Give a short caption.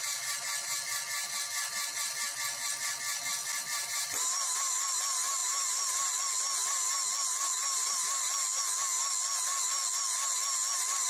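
Analox LM5 analyser's pumps running steadily with a fast, even buzz as the analyser cycles to refill its reaction chamber.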